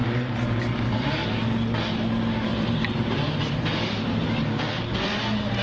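Engines of a pack of mini stock race cars running at speed around a dirt oval, several engine notes blended together with their pitch shifting slightly.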